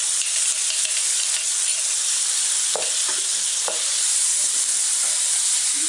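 Kimchi sizzling loudly in a hot oiled frying pan, stirred with a metal slotted spatula that scrapes and knocks against the pan a couple of times about halfway through.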